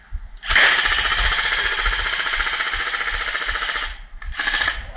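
Airsoft electric rifle firing on full auto: one long burst of about three and a half seconds starting about half a second in, then a short second burst near the end.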